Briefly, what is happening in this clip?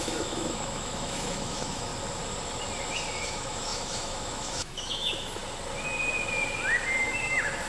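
Forest ambience: a steady, high insect drone.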